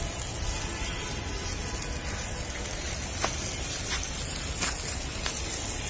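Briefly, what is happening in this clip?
A whole koral fish in a wire grill basket sizzling over hot charcoal.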